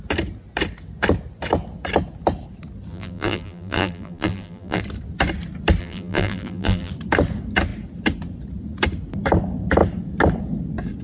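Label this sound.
hatchet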